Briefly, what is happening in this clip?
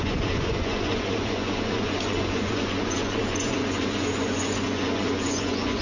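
Steady low background hum.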